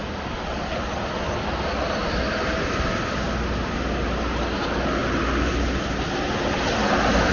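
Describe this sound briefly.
City street traffic.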